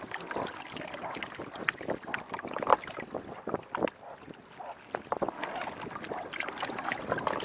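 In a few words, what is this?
water lapping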